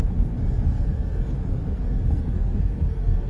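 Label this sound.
car road noise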